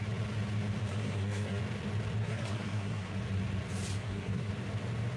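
Countertop blender motor running steadily, held below full speed because the jar holds only about two cups of mixture. A few faint light ticks sound over the hum.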